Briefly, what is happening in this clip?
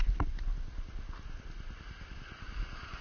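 Low rumble on the microphone with a few sharp knocks.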